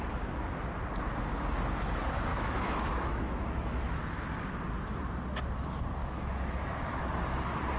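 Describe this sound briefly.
Road traffic.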